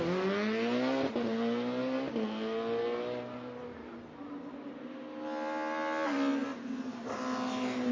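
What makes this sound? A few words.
race car engine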